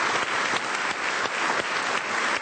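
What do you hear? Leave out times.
Studio audience applauding: a dense, steady clatter of many hands clapping at once.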